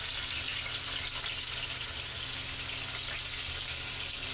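Rohu fish steaks deep-frying in hot mustard oil in a frying pan: a steady sizzling hiss with fine crackles.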